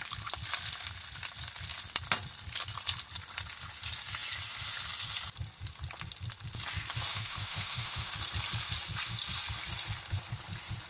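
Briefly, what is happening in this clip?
Bacon and egg frying in a stainless steel pot on a tent wood stove.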